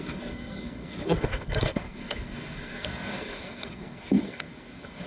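Leather cowboy boots being worked off in a wooden boot jack on a tile floor: several short scuffs and knocks, then one louder thump a little after four seconds in.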